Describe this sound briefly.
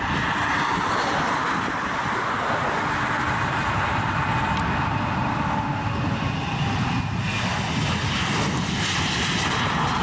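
Southwest Airlines Boeing 737 taking off and climbing out, its jet engines at takeoff thrust: a steady jet noise.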